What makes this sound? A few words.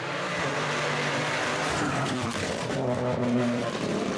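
rally car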